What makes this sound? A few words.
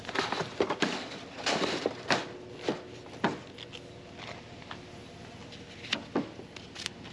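metal frame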